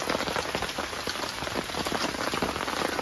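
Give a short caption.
Steady rain falling, many small drops striking a tarp shelter and the wet ground.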